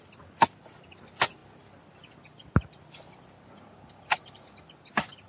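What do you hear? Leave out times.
Chopping blows of a hand tool at the base of a bamboo clump while digging out bamboo shoots.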